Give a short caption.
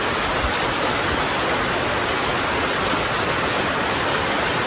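Steady rain falling, an even hiss.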